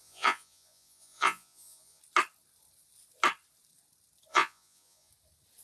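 Five sharp chopping knocks, evenly spaced about one a second.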